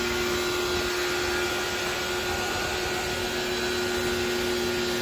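Electric pressure washer's motor and pump running steadily with a constant hum and the hiss of the spray. The nozzle is set for a low-pressure stream that siphons shampoo into the water.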